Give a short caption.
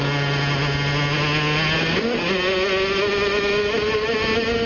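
Two-stroke racing kart engine heard on board under hard acceleration.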